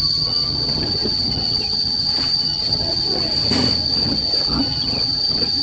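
Steady high-pitched insect drone, one unbroken shrill tone, with faint low sounds under it.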